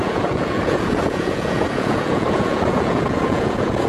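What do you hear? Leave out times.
A motorcycle engine heard from on board while riding at road speed, mixed with wind rushing over the microphone.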